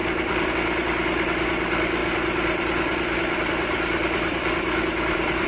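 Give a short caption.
Diesel engine of timber-loading machinery running at a steady speed, with a constant droning tone and no revving.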